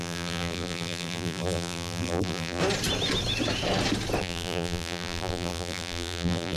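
A wheelchair being pushed along, with footsteps: soft, irregular taps, knocks and creaks. A few faint bird chirps come through about two and a half to four seconds in.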